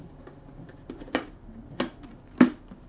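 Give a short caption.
Small desktop trash can being handled as its parts are twisted together.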